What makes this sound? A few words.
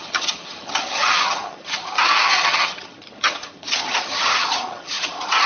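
knitting machine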